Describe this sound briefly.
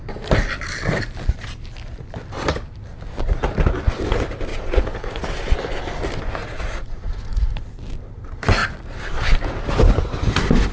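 Cardboard gun box being unpacked by hand: tape tearing and cardboard and packing rustling and scraping.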